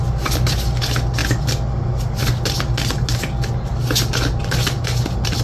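A deck of tarot cards being shuffled by hand: a run of quick, irregular clicks of card against card.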